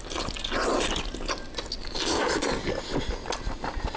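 Close, wet biting and chewing of a thick piece of braised donkey intestine coated in chili sauce: a few separate bites and mouthfuls with squelching mouth sounds, then some sharp clicking smacks near the end.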